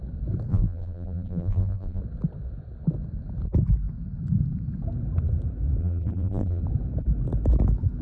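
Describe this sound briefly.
Muffled underwater noise picked up by a submerged phone's microphone while snorkelling: a low, uneven rumble of moving water with gurgling and scattered clicks.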